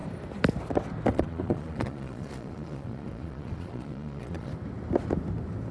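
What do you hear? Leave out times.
Inside a city bus, its diesel engine running with a steady low hum while the bus stands still.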